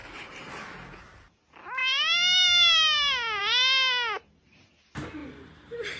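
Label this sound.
kitten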